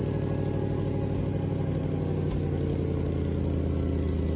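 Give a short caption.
Rolls-Royce B81 straight-eight petrol engine of an FV432 Mk1 running steadily, heard at its exhaust pipe, after a tune-up that replaced a bent cylinder-2 pushrod and reset the tappet clearances.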